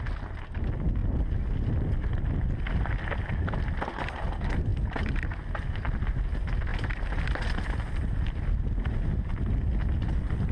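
Mountain bike descending a rough dirt singletrack at speed: a steady low wind rumble on the microphone, with scattered clicks and rattles from the bike over the bumpy ground.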